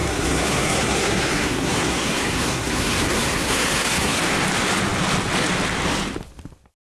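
A steady rushing noise that swells a little in the middle and dies away near the end.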